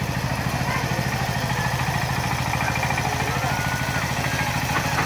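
Single-cylinder diesel engine of a two-wheel power tiller pulling a BARI seeder, running steadily with an even, rapid chug.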